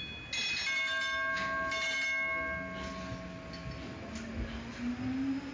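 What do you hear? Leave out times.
PS Waverley's three-cylinder triple-expansion steam engine running steadily.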